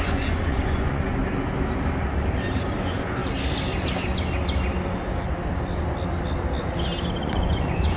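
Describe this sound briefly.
Low rumble of a departing freight oil train receding into the distance, slowly fading.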